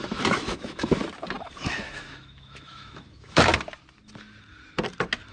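Handling noise as a boxed computer power supply is picked up and carried, then one loud thunk about three and a half seconds in, and a few sharp clicks near the end.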